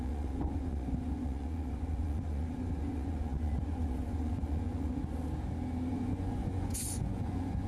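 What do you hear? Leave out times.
Mercedes-Benz Axor 2528 dump truck's diesel engine running steadily, heard from inside the cab, with a couple of sharp knocks or rattles from the cab along the way.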